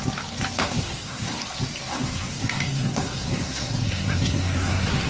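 Charoli (chironji) seeds frying in ghee in a kadhai on a low flame: a gentle sizzle with scattered sharp crackles and pops, over a low steady hum.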